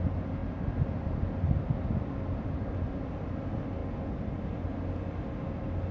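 Steady low hum of a large container ship passing close by, with faint steady machinery tones over a deep rumble. Wind buffets the microphone in irregular low thumps.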